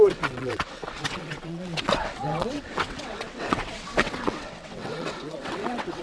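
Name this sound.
voices and footsteps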